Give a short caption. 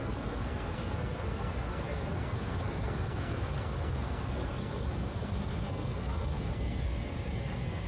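Fountain jets splashing into a pond.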